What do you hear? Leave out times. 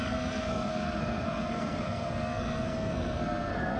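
Electric motors and propellers of a 6S FPV quadcopter (four Lumenier ZIP 2407 1700Kv brushless motors on 5-inch props), heard from the onboard camera: a steady whine over a rush of wind and prop wash.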